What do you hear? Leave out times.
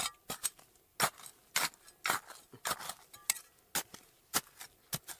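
Hand tools striking stone and earth while digging.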